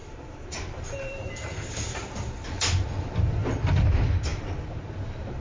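Seibu 2000 series electric train running, heard on board: a low rumble from the running gear that builds and swells, with several sharp clacks, the loudest about two and a half seconds in.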